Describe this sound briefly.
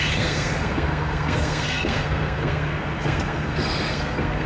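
A slow-moving train rolling past on a curve.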